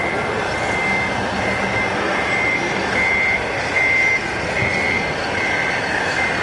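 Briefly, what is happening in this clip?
Reversing beeper from an RC scale model vehicle's sound module.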